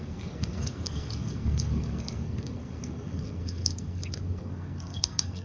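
Cats crunching dry kibble from a plastic tub: irregular small crisp clicks, with two sharper clicks a little past halfway.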